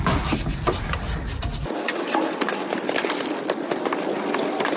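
Light, irregular clicks and taps of a tool being worked under a rubber coolant hose to loosen it from the thermostat housing outlet.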